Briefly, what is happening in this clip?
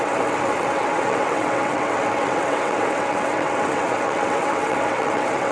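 Lucas model 41 horizontal boring mill running through a boring cut on an excavator quick-attach pin bore, a steady machine whine of several tones.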